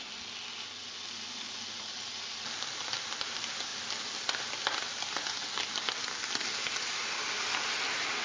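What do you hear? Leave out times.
Chopped bacon sizzling in a dry non-stick frying pan, fried in its own fat without oil and later with cream.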